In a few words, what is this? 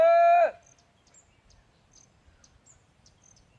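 cow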